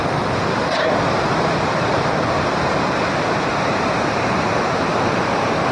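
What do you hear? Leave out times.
Muddy floodwater rushing in a fast torrent down a stream channel, a steady wash of water noise.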